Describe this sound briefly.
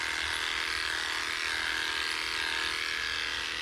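Cordless electric dog clippers running with a steady whine while clipping a Shih Tzu's coat.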